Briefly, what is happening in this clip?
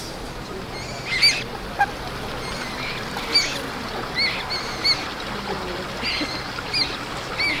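Common moorhen chicks peeping.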